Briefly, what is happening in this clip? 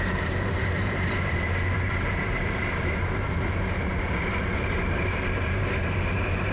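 Marine diesel engines of a harbour tug and a large container ship passing close by: a deep, steady drone with a high whine that slowly rises in pitch.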